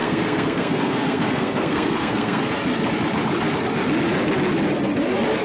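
Motorcycle engine running loudly and being revved up and down over and over.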